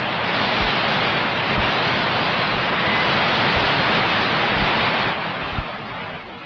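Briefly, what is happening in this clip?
Waterfall rushing, a steady, full hiss of falling water.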